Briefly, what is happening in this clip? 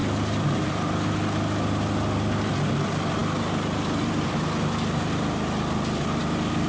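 Engine-driven multi-purpose chopper-shredder machine running steadily under load as it shreds plant material, a constant mechanical drone over the rasp of the cutters.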